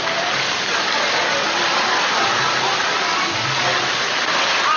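Steady hiss of falling water at an even level.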